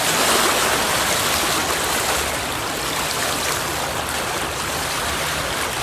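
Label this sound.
lake waves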